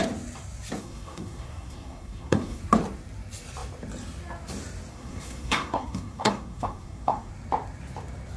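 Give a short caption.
Metal ladle stirring and scraping spice paste frying in oil in a stainless steel pot: irregular clinks and scrapes of the ladle on the pot over a light sizzle.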